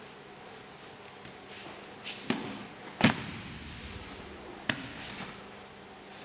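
Sharp thumps of grapplers hitting a jiu-jitsu mat during a takedown demonstration: three impacts over about two and a half seconds in the middle, the second the loudest.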